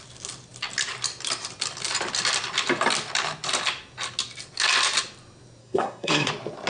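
Steel saw chain links rattling and clinking faintly as the chain is pulled off a chainsaw guide bar and gathered in the hand, in many small irregular clicks with a few louder clacks past the middle.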